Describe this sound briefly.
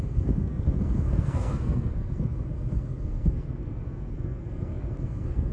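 Steady low rumble of a car driving along a road, mixed with wind buffeting the microphone.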